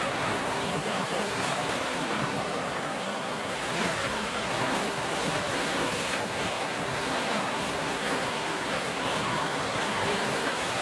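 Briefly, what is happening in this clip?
Ocean surf: small waves breaking and washing up the sand as foam, a continuous rush that swells and eases.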